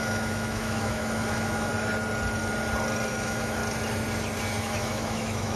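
Small quadcopter drone hovering overhead, its propellers making a steady whirring hum.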